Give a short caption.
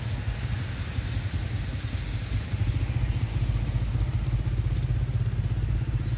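Steady low rumble of a tuk-tuk's motorcycle engine and surrounding traffic on a wet street, heard from the open carriage.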